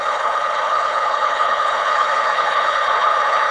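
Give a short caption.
Tsunami sound decoder in a Kato SD90MAC model locomotive playing a diesel engine sound through the model's small on-board speaker: a steady engine drone with a constant whine, as the model runs along the track.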